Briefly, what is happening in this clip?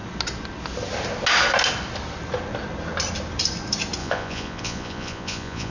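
Metal hand tools clinking against the valve adjuster of a Honda 250 single-overhead-cam cylinder head while the tappet lock nut is set and tightened.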